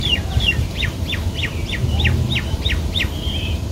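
A songbird singing a quick series of about ten clear whistled notes, each sliding downward in pitch, about three a second, ending a little after three seconds in.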